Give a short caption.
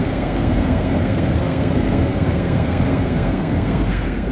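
Crab meat processing machinery running steadily: a constant loud mechanical hum of motors and rollers, with a few faint clicks.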